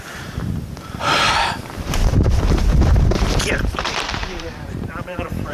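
Footsteps and shuffling on a hardwood floor as two people step and move through a sword drill. The heavy thuds come in the middle, along with a few sharp knocks.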